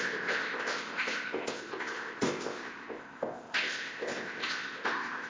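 Irregular thumps and taps a few times a second, each with a short echo in a large hall: footfalls and a bouncing rubber ball from a helper moving around out of sight. The knocks grow louder from about two-thirds of the way in.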